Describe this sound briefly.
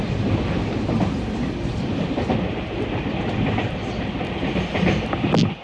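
Commuter electric multiple unit train running at speed, heard from inside the carriage: a steady rumble of wheels on rails with occasional sharp clicks over rail joints.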